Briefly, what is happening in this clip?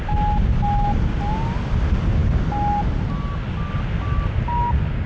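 Wind rushing over the microphone in flight, with a paragliding variometer giving short beeps at shifting pitch, irregularly spaced, as it registers lift.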